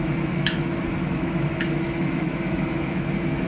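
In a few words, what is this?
spatula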